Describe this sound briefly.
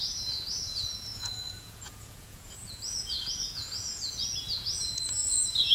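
Small songbirds singing in woodland: repeated high, rapid trilling phrases that come and go several times, heard faintly. A few soft taps sound along with them.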